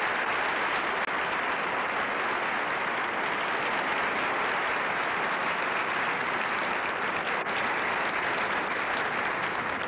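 Theatre audience applauding: dense, steady clapping from a large crowd that fades out near the end.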